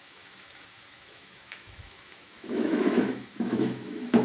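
Chopped onions and just-added garlic paste sizzling faintly in hot oil in a steel kadhai. From a little past halfway a metal spatula stirs and scrapes through them in two bursts, and there is a sharp knock of the spatula on the pan near the end.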